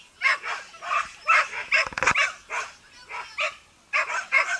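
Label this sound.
dog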